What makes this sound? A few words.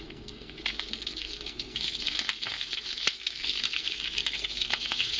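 frying pan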